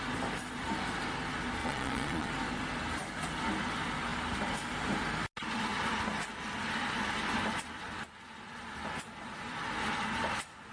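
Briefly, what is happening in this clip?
Automatic bottle filling and capping line running: a steady mechanical noise with scattered light clicks.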